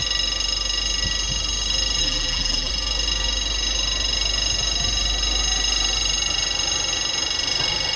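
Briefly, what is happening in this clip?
SNCF Y 8000 diesel shunting locomotive moving slowly over the station tracks, its wheels squealing with a steady high ringing.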